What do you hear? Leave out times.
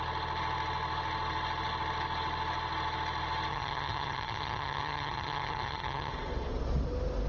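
1967 IHC 423 tractor's diesel engine running steadily while driving, with a whining tone that slowly rises and falls in pitch.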